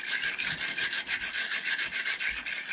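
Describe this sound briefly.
Wire bristles of a battery-terminal cleaning brush scraping inside a battery cable clamp as it is twisted back and forth in quick strokes, cleaning corrosion off the clamp's contact surface.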